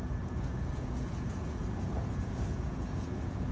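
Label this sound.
train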